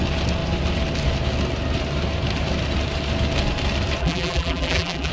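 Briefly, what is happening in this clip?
Heavy rain hitting a car's windscreen and body, heard from inside the cabin while driving on a wet motorway, over a steady low drone of engine and tyres on the wet road.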